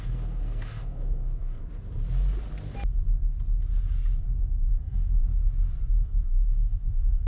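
Low rumble of a car driving slowly, heard from inside the cabin. About two and a half seconds in, the higher hiss drops away and the rumble gets a little louder.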